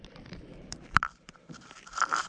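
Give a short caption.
Gill net being hauled by hand over the side of a riveted metal boat: wet mesh and line rustling and scraping over the hull, with scattered sharp clicks and a few dull knocks.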